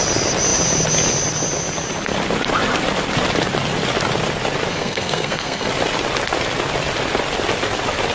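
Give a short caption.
Steady rain falling on wet vegetation and a tarp, with a few scattered sharp taps.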